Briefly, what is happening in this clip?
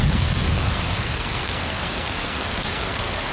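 Steady rain falling.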